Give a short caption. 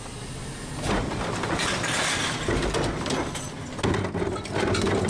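Autocar ACX rear-load garbage truck's diesel engine running steadily.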